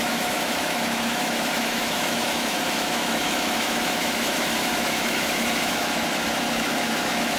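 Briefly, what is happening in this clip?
Small gasoline engine of a home-built robotic lawnmower running steadily, its cutting head working through long, wet grass.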